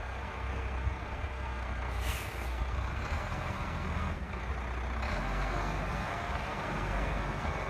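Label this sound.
truck engine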